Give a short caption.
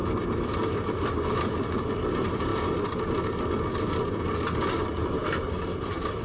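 Tram running along its track, heard from inside the driver's cab: a steady low rumble with a constant tone above it and a few irregular clicks.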